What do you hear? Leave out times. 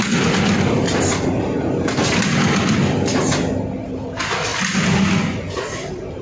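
Automatic carton folder-gluer machine running: a steady mechanical hum with repeated clattering as corrugated board sheets feed through its belts.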